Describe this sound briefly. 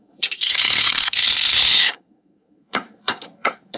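Small neodymium magnet balls clicking sharply as they snap together and are pressed into place, in irregular runs of clicks.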